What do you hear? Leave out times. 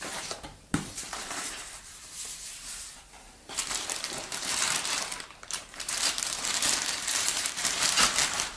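A cardboard box being handled and opened: scattered taps, knocks and scrapes of cardboard.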